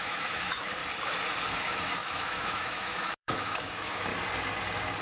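Fried tilapia pieces sizzling in a pan of hot fish-sauce glaze, a steady sizzle that cuts out for an instant about three and a half seconds in.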